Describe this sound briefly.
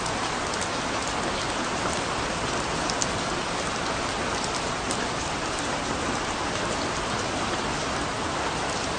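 Steady rain falling: an even hiss with many scattered sharp drop ticks.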